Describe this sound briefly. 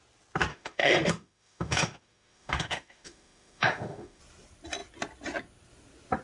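Scattered knocks and clicks.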